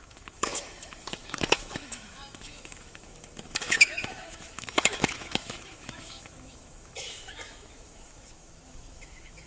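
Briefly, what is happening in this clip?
Tennis balls struck by rackets and bouncing on a hard court during a rally.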